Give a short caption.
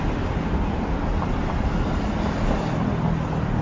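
Road traffic: a steady rush of passing vehicles.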